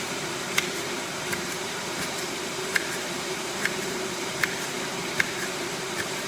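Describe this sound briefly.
Kitchen knife slicing a green chili pepper into rings on a cutting board: about a dozen sharp knocks of the blade striking the board, unevenly spaced, over a steady background hum.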